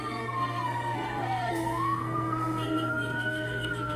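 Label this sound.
siren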